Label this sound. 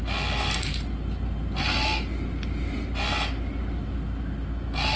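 laser cat toy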